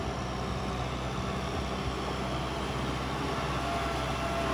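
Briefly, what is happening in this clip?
Kubota M5040 tractor's four-cylinder diesel engine running steadily under load as it drives a rear rotary tiller through flooded paddy mud. A steady whine rides above the engine note.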